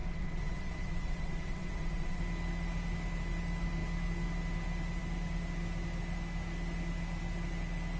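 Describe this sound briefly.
The 500 CFM fan of an Aero-Clean 850 UV portable HEPA air filtration unit running steadily, heard right at its intake grille: an even, loud hum with a thin, steady high whine over it.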